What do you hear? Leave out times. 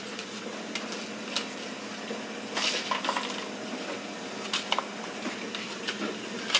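Utensils clicking and clinking against noodle bowls now and then, over a faint steady hum.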